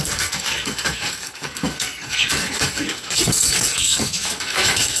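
A litter of puppies whimpering and yipping, with short scratchy clicks as they move about in a plastic pool; the cries grow louder in the last couple of seconds.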